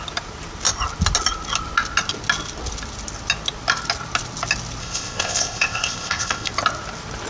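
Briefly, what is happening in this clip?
A spoon clicking and scraping against the inside of a glass jar while scooping out chia pudding.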